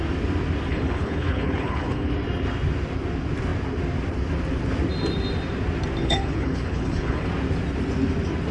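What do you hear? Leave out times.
Steady low background rumble, with a few light clinks of a metal spoon and chopsticks against a ceramic soup bowl.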